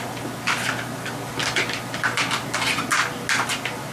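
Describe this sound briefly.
A ball rattling and rolling round a plastic figure-eight cat track toy as two kittens bat at it, with irregular bursts of clicks and clatter and short runs of rolling.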